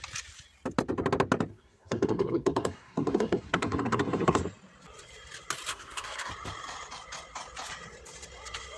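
White rubber mallet tapping a ceramic wall tile in three quick runs of rapid blows in the first half, bedding the tile into the combed tile adhesive. A fainter steady hum follows.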